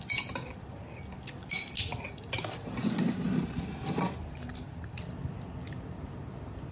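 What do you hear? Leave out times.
Metal spoon clinking against a ceramic mug as pearls are scooped out, with soft chewing of the tapioca pearls in between.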